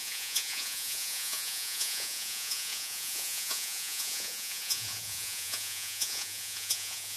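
Mixed vegetables sizzling as they fry in hot oil in a metal kadai. A metal spatula scrapes and knocks against the pan about once a second as they are stirred.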